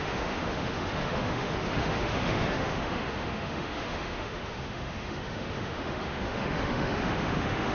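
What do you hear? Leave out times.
Surf of a calm sea: waves washing in and drawing back.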